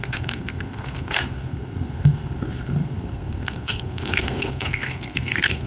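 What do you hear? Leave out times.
Small plastic cosmetic and glitter containers being handled.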